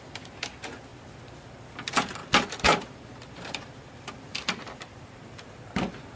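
Knocks and bumps of a wooden-cased Sony quadraphonic receiver with built-in turntable being turned around and shifted on a table. The loudest is a cluster of three thumps about two to three seconds in, with another sharp thump near the end.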